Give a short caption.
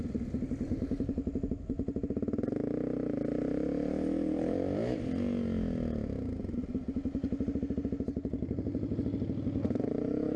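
Suzuki dual-sport motorcycle engine running under way, its pitch rising as it accelerates and falling as it shifts or slows, several times over.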